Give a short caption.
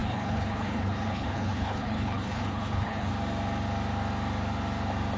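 Steady hum of a small electric motor with an even hiss over it.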